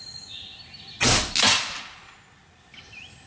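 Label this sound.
air rifle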